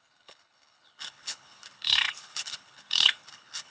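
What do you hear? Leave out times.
Short, sharp animal calls, most likely a bird.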